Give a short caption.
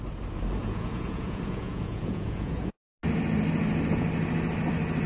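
Bus diesel engine idling.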